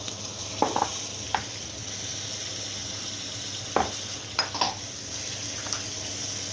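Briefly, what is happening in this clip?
Minced beef and chicken pieces frying in oil in a pan, a steady sizzle throughout.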